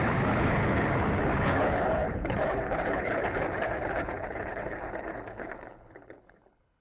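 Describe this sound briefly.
Loud, overdriven rush of an RC trainer airplane's motor and airflow picked up by a camera on board.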